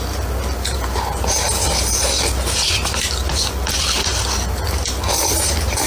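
Close-miked eating: wet slurps of noodles and spicy broth from a paper cup, with chewing and small sharp clicks. The slurps are loudest around the middle and again about five and a half seconds in.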